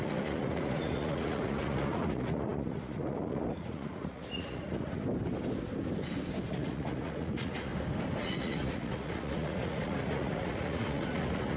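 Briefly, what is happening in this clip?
SNCF BB 26000 electric locomotive hauling a long intermodal freight train past at speed.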